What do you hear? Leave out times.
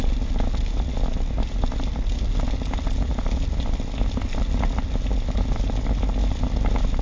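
Steady road and tyre noise heard inside a car's cabin at highway speed on rain-wet pavement.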